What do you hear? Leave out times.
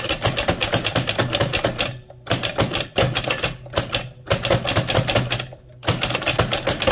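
1925 AEG Mignon 4 index typewriter being typed fast: a rapid stream of mechanical clacks as the impression key is pulled and released for each character and the type cylinder strikes.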